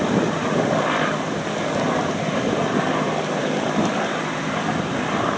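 Bell UH-1-type helicopter flying past at a distance, a steady rotor and engine sound, with some wind on the microphone.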